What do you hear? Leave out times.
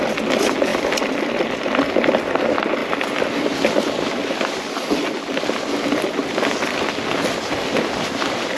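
Mountain bike rolling along a dirt singletrack: a steady crunch of the tyres on dirt and small stones, with frequent small clicks and knocks as the bike rattles over the ground.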